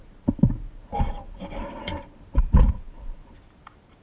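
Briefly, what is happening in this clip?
Vintage Tonka pressed-steel toy fire truck being handled as its rubber wheels and axle are pulled off: a string of knocks and clunks, some leaving a short metallic ring.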